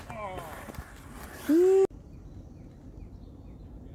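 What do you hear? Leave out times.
Skateboard wheels rolling on concrete.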